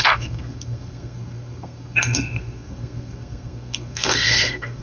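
A few faint, short computer-mouse clicks separated by quiet, over a faint steady hum.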